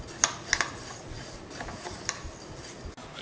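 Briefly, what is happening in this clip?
Metal spoon stirring crisp fried moong dal with salt in a glass bowl: irregular light clicks and ticks of the spoon and dry grains against the glass.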